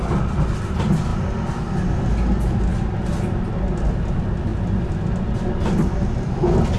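Interior running sound of an HTM GTL8 tram moving along its tracks: a steady low rumble with short clicks now and then from the wheels and car body.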